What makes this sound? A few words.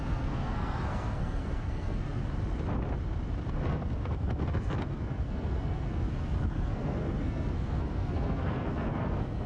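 vehicle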